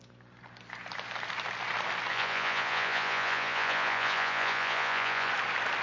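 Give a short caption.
Congregation applauding.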